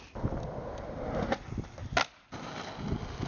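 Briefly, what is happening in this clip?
Skateboards rolling on concrete and asphalt, broken by sharp pops and landings of the board and by trucks grinding along a metal bench. The clips cut abruptly from one to the next.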